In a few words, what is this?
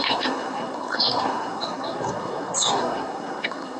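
bird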